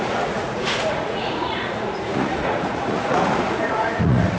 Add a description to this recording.
Fruits and vegetables wholesale market, Removal packing, Sony Hi-MD MZ-RH1 +Sony ECM-MS907